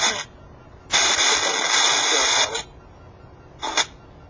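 SONO X10 Spirit Box Pro app scanning on a smartphone, giving out bursts of hissing static through the phone's speaker. One burst cuts off just under half a second in, a longer one of about a second and a half follows, a brief one comes about three and a half seconds in, and another starts near the end.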